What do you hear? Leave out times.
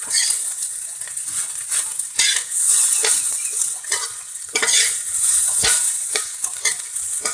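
Fried rice sizzling in a large metal pan while metal spoons toss and scrape it, with frequent clinks and scrapes of the spoons against the pan and a few short metallic rings.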